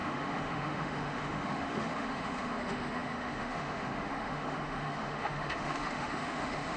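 Ruston-Bucyrus RB38 cable-operated excavator running steadily as it works a load of soil.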